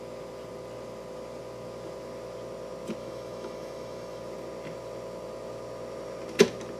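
Steady mains hum and buzz from the speaker of a late-1950s Admiral 329 record player's vacuum-tube amplifier as it warms up, a buzz the owner hopes replacing the old capacitors will cure. A faint click comes about three seconds in and a sharp, much louder click about six seconds in.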